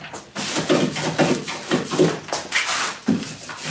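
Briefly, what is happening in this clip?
Repeated rubbing strokes of paint being applied to a wooden cabinet, in two runs.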